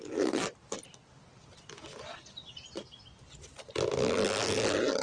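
A white wipe rustling and rubbing over a quilted handbag: a short scratchy swish at the start, then a longer one of about a second some four seconds in, and a small click near the end.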